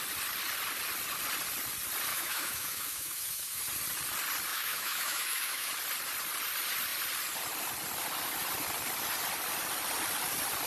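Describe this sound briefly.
Handheld steam car-wash gun hissing steadily as it blasts steam onto a car's bodywork, easing off briefly a few times.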